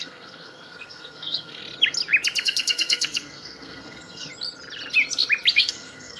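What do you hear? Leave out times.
Common nightingale singing: a string of varied phrases, each a quick run of repeated notes, broken by short pauses.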